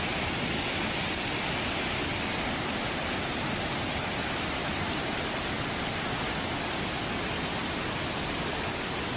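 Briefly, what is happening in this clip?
Floodwater rushing through an open sluice gate of a river barrage: a steady, loud rush with no let-up. The gates are releasing a huge flood discharge.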